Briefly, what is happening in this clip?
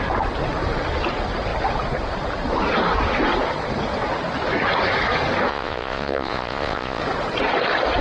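Breezy beach ambience.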